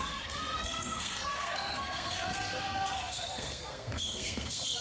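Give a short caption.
Basketball bouncing on a gym floor during a game, amid many overlapping voices of players and spectators in a large hall.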